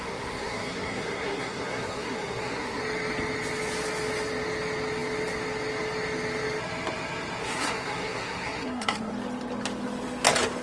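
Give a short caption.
Steady hum of kitchen appliances, with a few sharp metal clanks and knocks as a metal baking tray of pies is handled and slid into a countertop oven.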